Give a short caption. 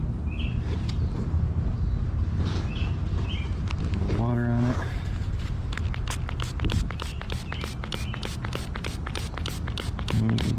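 Outdoor ambience with a steady low rumble and a few short high chirps.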